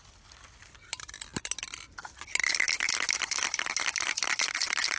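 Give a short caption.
Aerosol spray can spraying.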